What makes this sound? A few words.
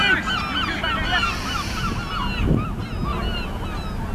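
bird flock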